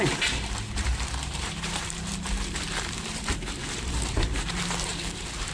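Thin plastic food bag crinkling and rustling steadily as hands squeeze and knead soft taro dough inside it.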